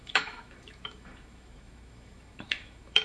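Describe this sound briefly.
Metal spoon clinking against a glass bowl of gumbo, three sharp clinks, the last ringing briefly. Faint crackling early on.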